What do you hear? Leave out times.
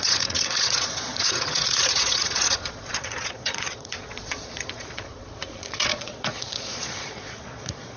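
Vintage hand-cranked rotary egg beater being cranked.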